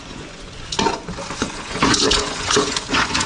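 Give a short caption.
Perforated metal ladle stirring and scraping a thick onion-tomato masala in a large metal pot, in irregular scrapes and clanks against the pot.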